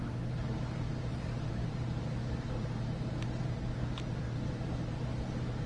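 Air handler running with a steady low hum and the rush of its blower. Two faint ticks sound a little past the middle.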